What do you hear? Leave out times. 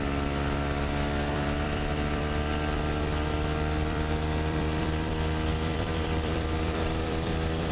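Yamaha WR155's single-cylinder engine through a GP7 Max 4.1 aftermarket exhaust, held open in fifth gear on a top-speed run, its pitch climbing slowly.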